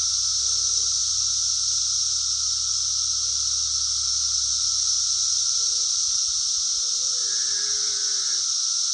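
Loud, steady chorus of cicadas droning in the trees. About seven and a half seconds in, a cow moos once, with a pitch that rises and falls.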